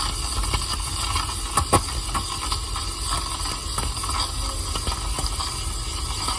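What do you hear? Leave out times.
Robo espresso machine's steam wand steaming milk in a stainless steel pitcher, its tip held just below the milk's surface: a steady hiss with scattered faint ticks. This is the 'kissing' sound of air being drawn in as the milk is textured into thick, cream-like microfoam.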